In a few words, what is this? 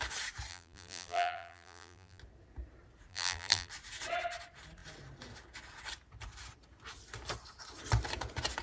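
dog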